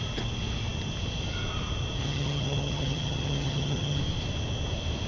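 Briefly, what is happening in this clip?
Steady chorus of night insects, a constant high trill, with scattered faint clicks and crunches from a raccoon eating dry kibble out of a plastic tub.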